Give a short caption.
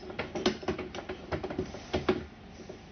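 Scattered clicks and knocks.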